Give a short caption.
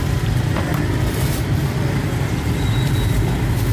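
Steady low rumble of road traffic.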